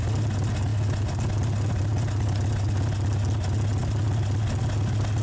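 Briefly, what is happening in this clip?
Harley-Davidson Sportster Seventy-Two (XL1200V) 1200 cc air-cooled V-twin running steadily under way through loud exhaust pipes, mixed with wind noise on the bike-mounted microphone.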